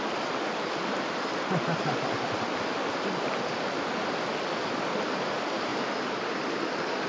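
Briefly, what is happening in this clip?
Shallow mountain stream rushing steadily over rocks and stones, a continuous even water noise.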